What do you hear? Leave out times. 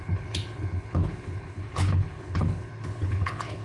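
Kitchen items being handled and set down on a counter.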